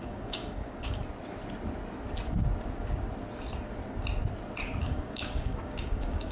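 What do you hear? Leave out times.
Mouth sounds of eating soft fried rice vermicelli: wet chewing and smacking, with short sticky clicks at irregular intervals.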